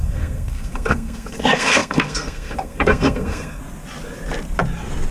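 Irregular clicks, knocks and scraping of a new steel coil spring and its rubber isolator being worked into the rear spring seat by gloved hands, with a longer scrape about two seconds in over a steady low rumble.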